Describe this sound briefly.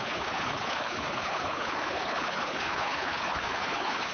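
Shallow rocky stream rushing in small cascades over boulders: a steady, even rush of water.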